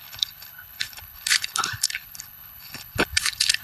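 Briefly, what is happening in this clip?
Dry grass and bamboo sticks of a small campfire catching alight: irregular sharp crackles and snaps, with the sticks being shifted about.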